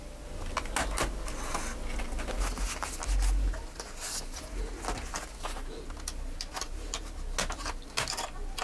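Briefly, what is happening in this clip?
Irregular sharp plastic clicks and snaps with low handling thuds: a Lenovo laptop's plastic case being turned over and its keyboard top cover pried off its clips.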